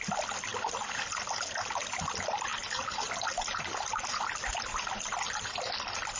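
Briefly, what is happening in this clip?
Water poured in a thin stream into a glass tumbler, trickling and splashing as the glass fills.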